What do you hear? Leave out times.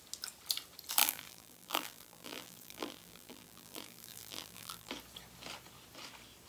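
People eating close to the microphone: irregular crisp crunches, bites and chewing as they eat mouthfuls of food by hand.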